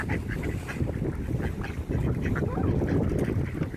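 A flock of mallards quacking, many short calls overlapping in quick succession.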